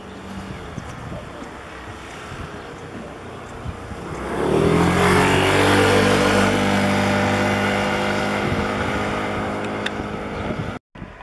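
Diesel-electric locomotive engine throttling up about four and a half seconds in. Its note rises, then holds steady and loud as it works, and the sound cuts off abruptly just before the end.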